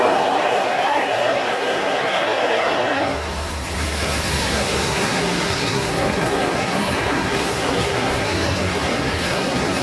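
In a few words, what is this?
train horn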